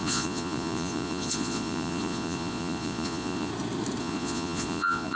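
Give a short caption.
Keys jingling on a ring with a Tomahawk TW9010 two-way car alarm remote, over the steady low sound of a car engine idling.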